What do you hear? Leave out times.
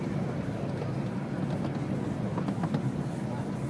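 A narrow-gauge passenger train running along the track, heard from aboard a carriage: a steady rumble of wheels on rail with a few light clicks.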